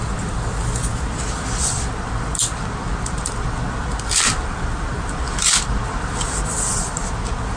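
Cardboard pull-tabs of a children's board book being slid in and out, with a sharp click and two short scrapes, over faint handling of the stiff pages.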